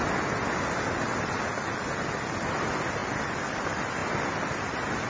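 Chopped tomatoes sizzling steadily in hot oil in a frying pan, just after going in.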